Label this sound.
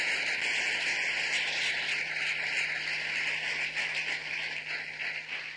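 applause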